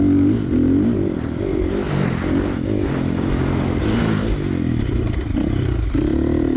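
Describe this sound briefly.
Small dirt bike engine running and being revved, its pitch rising and falling several times over a heavy low rumble.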